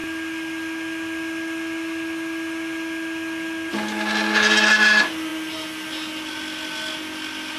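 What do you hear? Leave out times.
3D printer's stepper motors whining in steady tones as the print head and bed move.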